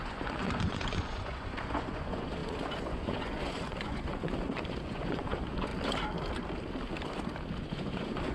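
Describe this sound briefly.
Mountain bike riding along a dirt forest trail: tyres rolling over dry leaves and dirt, the chain and frame rattling over bumps, and wind rumbling on the microphone.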